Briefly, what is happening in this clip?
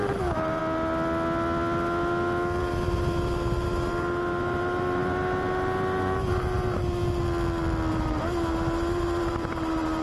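Honda CB650F's inline four-cylinder engine running through a CS 4-into-2-into-1 full aftermarket exhaust, under way.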